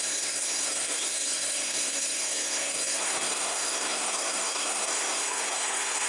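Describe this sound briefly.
Snack flow-wrap packing machinery running: a steady mechanical noise with high whining tones.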